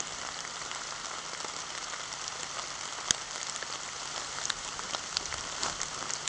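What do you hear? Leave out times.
Steady rain falling through bare woodland, a constant hiss sprinkled with sharp ticks of individual drops striking close by, some on the camera itself.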